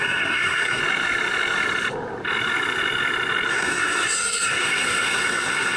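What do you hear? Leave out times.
Electric drive motors and gearboxes of a Huina 1580 RC excavator whining steadily as the boom and arm work.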